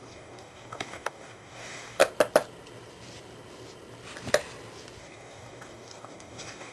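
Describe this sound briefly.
Scattered sharp clacks of hard plastic as a puppy noses and knocks the yellow plastic cups of a Paw Hide puzzle toy against its plastic base.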